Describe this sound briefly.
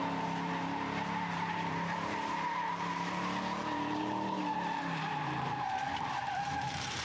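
Chevrolet Camaro doing a burnout: the engine is held at high revs, its pitch wandering up and down, under a steady, high-pitched tire squeal.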